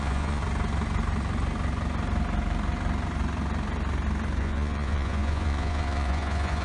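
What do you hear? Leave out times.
Toyota Dyna truck engine idling steadily.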